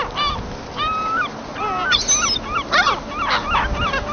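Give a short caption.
A flock of herring gulls calling over and over, with many overlapping squawking and laughing calls.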